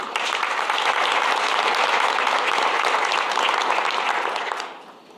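Audience applause: many people clapping at once, starting abruptly and dying away about five seconds in.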